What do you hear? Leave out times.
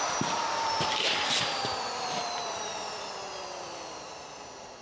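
A vacuum pump's motor winding down.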